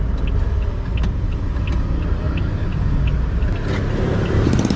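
Car on the move: a steady low road and engine rumble with a turn-signal indicator ticking about every two-thirds of a second. Near the end a louder engine with a fast rattle rises close by.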